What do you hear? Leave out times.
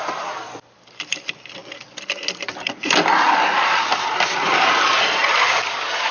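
The small plastic wheels of a toy bicycle and trailer roll and rattle across hard plastic play surfaces, with scattered clicks.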